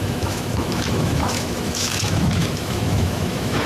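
Pages of a Bible being leafed through, a steady rustling with louder flurries.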